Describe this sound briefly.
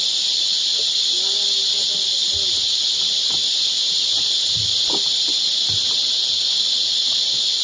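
Steady, high-pitched chorus of insects.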